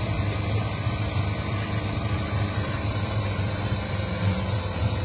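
Modified off-road 4x4's engine running steadily under load as the truck works through a deep mud pit, with a steady high whine over it.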